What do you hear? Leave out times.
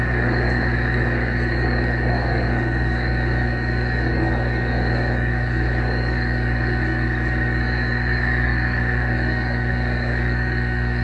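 Steady low electrical hum of the nest camera's audio, with a constant high-pitched insect chorus above it.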